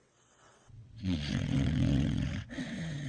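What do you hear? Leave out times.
Sleeping dogs snoring in a run of short clips.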